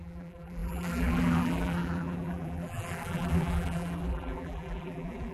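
Two road vehicles passing close by, one about a second in and another about three seconds in, each swelling and fading.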